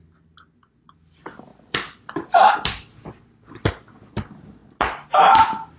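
About a second and a half of near silence, then a run of sharp smacks mixed with short breathy bursts of laughter, loudest near the end.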